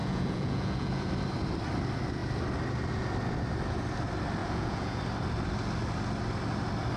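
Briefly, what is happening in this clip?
Honda Shadow 750's V-twin engine running at cruising speed, with wind and road noise on the bike-mounted camera.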